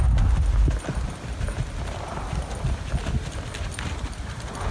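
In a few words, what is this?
mule hooves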